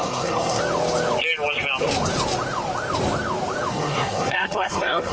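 Police car siren in yelp mode: a fast rising-and-falling wail, about three sweeps a second, breaking off briefly about a second in before carrying on.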